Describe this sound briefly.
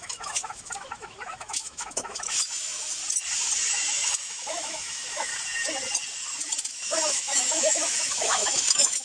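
Sped-up time-lapse audio: a fast, high-pitched chirping jumble of squeaky voices and scattered clicks from the work.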